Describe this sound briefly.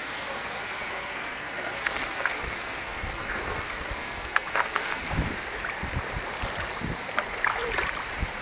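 A homemade bamboo kayak being paddled: a steady wash of water with small splashes and drips from the paddle blades.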